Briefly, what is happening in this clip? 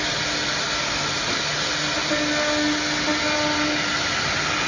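A CNC router's spindle running with a steady whine that dips briefly now and then, over a steady rushing noise of factory machinery.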